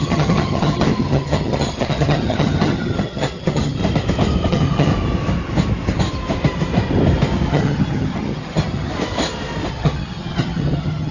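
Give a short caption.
New York City Subway train arriving.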